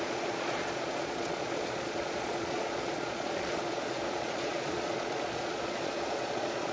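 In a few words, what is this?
frying food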